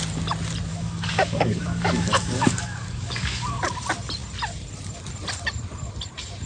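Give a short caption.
Chickens clucking softly now and then, over frequent scratching and rustling in dry leaves and dirt as a hen forages and dust-bathes.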